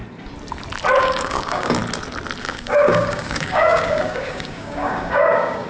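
A dog barking several times in short single barks. Under it, the fizzing crackle of Sprite being poured over ice and foaming in a glass, from about half a second in until near the end.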